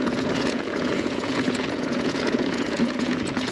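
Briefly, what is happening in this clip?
Mountain bike descending a dirt singletrack at speed: knobby tyres rolling over dirt, roots and rocks, with the bike rattling and clicking over the bumps.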